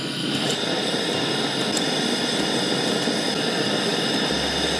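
Propane burner of a Coleman two-burner camp stove running on high under a small stainless pot of water at a rolling boil: a steady rushing noise with bubbling.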